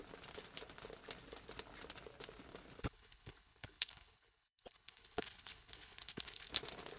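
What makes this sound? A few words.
plastic cup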